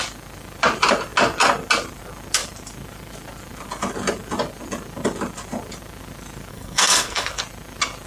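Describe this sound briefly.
A screwdriver backing screws out of an opened Canon iR2018 photocopier's plastic frame, with parts being handled.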